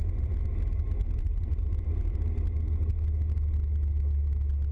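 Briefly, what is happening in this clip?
Steady low rumble of a van's engine and tyres on a wet road, heard from inside the cab while driving along.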